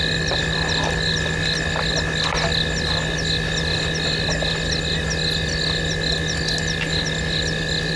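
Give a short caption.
Night chorus of frogs and insects: a rapid, regularly pulsing high trill over a steady high tone that carries on throughout.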